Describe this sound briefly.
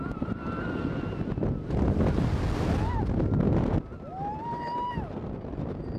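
Wooden roller coaster train running fast along its wooden track, a steady rumble mixed with wind on the microphone, and riders screaming several times in rising-and-falling shrieks.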